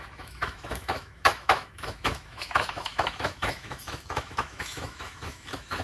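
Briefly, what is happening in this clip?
French fries being seasoned in a plastic bowl from a plastic shaker bottle.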